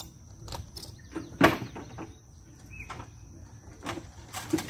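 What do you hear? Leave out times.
Scattered knocks and clicks of tools and gear being handled.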